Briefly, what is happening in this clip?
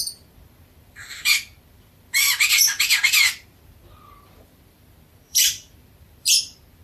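Lovebird chirping.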